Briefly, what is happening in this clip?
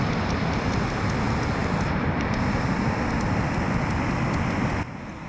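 Steady rushing of a full mountain creek tumbling over boulders in white-water rapids.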